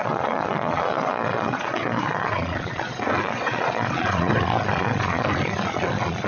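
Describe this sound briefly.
Heavy rain falling on a flooded road in strong wind, a steady loud noise, with vehicles swishing through the water as they pass.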